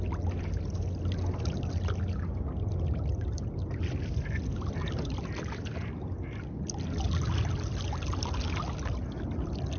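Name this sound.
rowboat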